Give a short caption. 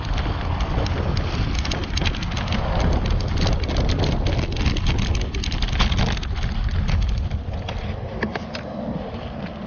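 Bicycle tyres rolling over loose gravel and graded dirt: a steady crunching full of small crackles and rattles, with wind rumble on the microphone.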